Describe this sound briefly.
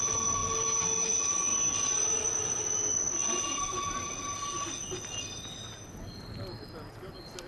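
Wheel squeal from a Rhaetian Railway Bernina line train, Allegra electric railcars with panoramic coaches, rounding a tight horseshoe curve.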